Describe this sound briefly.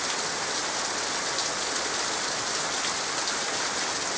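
Rain falling on surfaces, a steady even hiss.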